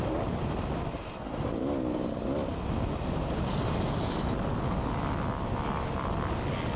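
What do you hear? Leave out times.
Beta RR 300 two-stroke single-cylinder dirt bike engine under hard riding, its revs climbing and dropping again and again as the throttle is worked, with wind rush on the helmet microphone.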